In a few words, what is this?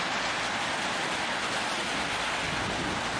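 traffic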